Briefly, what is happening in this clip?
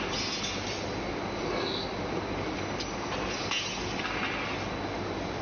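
Stainless steel rod chamfering machine running: steady mechanical noise of metal rods and rollers.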